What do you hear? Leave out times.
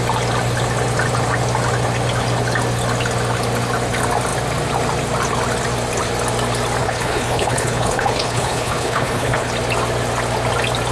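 Aquarium water trickling and splashing steadily, with the constant low hum of the tank's pump underneath.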